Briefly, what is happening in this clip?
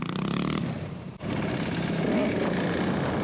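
Motorcycle engine running under throttle, with wind rushing over the microphone.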